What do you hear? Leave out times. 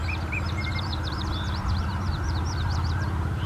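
Outdoor ambience: many small birds chirping over a steady rushing background.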